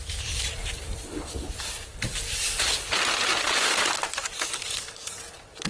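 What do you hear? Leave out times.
Blue painter's tape being torn and its strips pressed and smoothed onto the window glass and van body.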